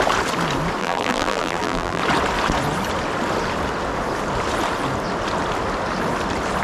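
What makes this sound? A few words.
wading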